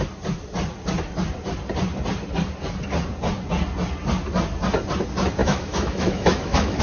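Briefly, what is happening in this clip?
Steam-locomotive chuffing from the sound-fitted model of a Midland 4F 0-6-0, pulling away with its goods train.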